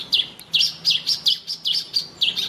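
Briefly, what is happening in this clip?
Bar-winged prinia (ciblek) singing.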